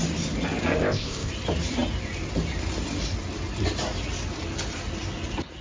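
A wooden spoon stirs a thick cream sauce simmering in a cast-iron skillet over a gas burner: soft scattered scrapes and ticks over a steady low hum, cutting off shortly before the end.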